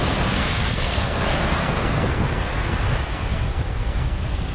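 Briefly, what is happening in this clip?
Wind buffeting the microphone over a steady rush of surf on an open beach.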